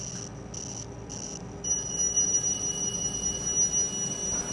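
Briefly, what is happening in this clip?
Commuter train's door warning: a few sharp knocks.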